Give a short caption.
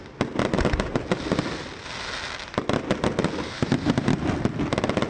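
Fireworks finale.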